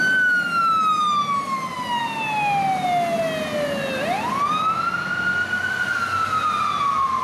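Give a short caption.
Fire engine siren wailing on a call.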